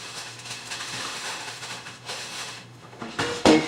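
Kitchenware being handled at a stovetop, with aluminium foil rustling, then one loud ringing clatter of dishware about three and a half seconds in.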